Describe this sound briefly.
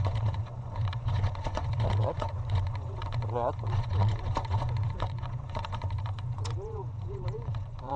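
Mountain bike rolling fast down a rough dirt road: a steady low rumble of wind on the bike-mounted camera's microphone and tyres on the dirt, with the bike rattling and clicking over the bumps.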